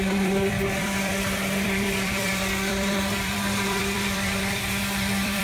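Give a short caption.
Handheld electric random orbit sander running steadily, lightly sanding painted wood to distress the finish.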